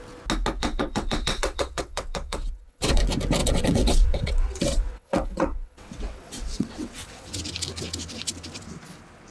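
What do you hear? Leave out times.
Hand tools working on a rusted Winchester 1895 rifle.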